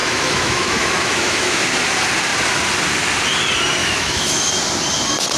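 Steady rushing noise of a moving amusement-park train ride, with one sharp knock about five seconds in.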